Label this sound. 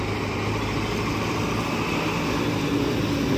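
bus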